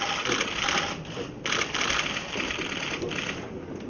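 Many camera shutters firing in rapid bursts, a dense clatter of clicks that stops and restarts in short gaps, over faint voices.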